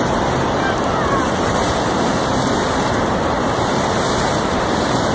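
Steady wind rushing and buffeting across the microphone, a dense low rumble with hiss and no break.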